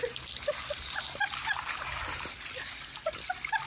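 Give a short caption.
A garden hose running water onto a partially frozen turkey in a plastic bag, splashing and trickling.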